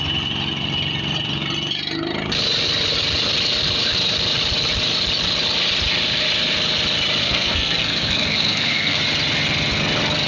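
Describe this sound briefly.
Fishing boat's engine running steadily.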